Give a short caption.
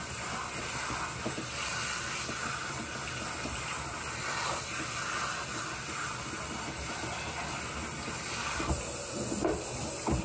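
Kitchen sink pull-out sprayer running steadily, spraying water onto a person's hair and into the sink as the hair is rinsed.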